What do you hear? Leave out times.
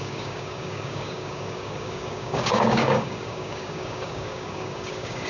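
A large office copier humming steadily with its front open.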